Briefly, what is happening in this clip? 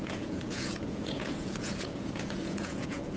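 Cardboard baseball trading cards being handled and flipped through by hand: a run of short card-on-card slides and flicks.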